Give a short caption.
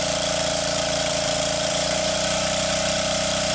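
Engine of a water pump running steadily while it pumps water out of a pond through a hose.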